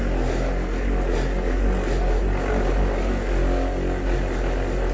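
Corded electric polisher running steadily, its wool pad buffing plastic polish into a clear plastic dome, the motor drone wavering a little in pitch as it is pressed and moved over the surface.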